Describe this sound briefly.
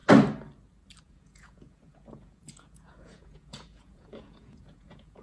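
A person chewing and biting fried plantain and fried egg eaten by hand, with many short mouth clicks throughout.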